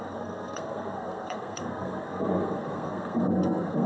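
A few small irregular clicks from a soldering iron tip and wires being worked against the circuit board of an opened LED bulb, over a steady background hiss. Louder handling noises come in during the last second and a half.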